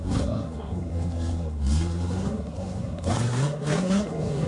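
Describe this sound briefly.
Off-road competition vehicle's engine revving hard over and over, its pitch repeatedly rising and falling, under load climbing a steep dirt slope. Many sharp cracks and clicks run through it.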